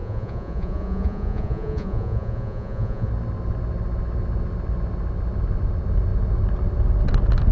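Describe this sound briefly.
Car driving, heard from inside the cabin through a dashcam microphone: steady engine and road rumble.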